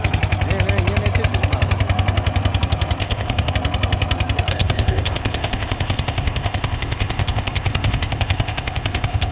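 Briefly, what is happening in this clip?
Engine running steadily with a fast, even chugging beat.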